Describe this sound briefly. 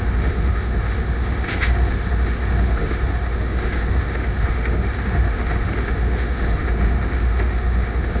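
IMT 539 tractor's three-cylinder diesel engine running steadily while pulling a harrow over sown wheat.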